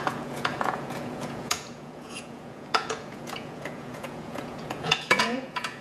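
Metal garlic press being scraped out with a silicone spatula over a plastic food processor bowl: irregular light clicks, taps and scrapes of metal handling.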